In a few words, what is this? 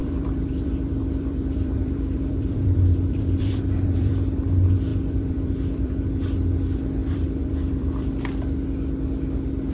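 rumble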